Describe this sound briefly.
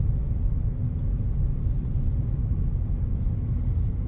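Cabin noise of a 2024 Hyundai i20 on the move: a steady low road-and-engine rumble.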